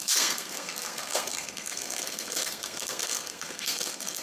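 Crinkling and crackling of a small plastic packet being handled: a sharp crackle about a quarter second in, then a run of fine crackles.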